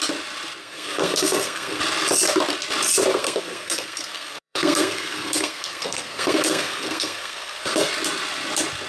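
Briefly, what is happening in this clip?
Two Beyblade spinning tops whirring in a plastic stadium, with repeated sharp plastic clacks as they collide.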